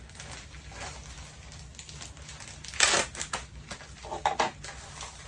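Plastic poly mailer bag crinkling as it is pulled and torn open by hand, loudest in a sharp rip about three seconds in.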